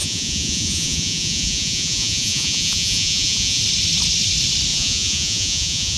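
A steady high hiss with a low wind rumble on the microphone, and a few faint scrapes and clicks of fingers digging a fossil megalodon tooth out of gravelly sand.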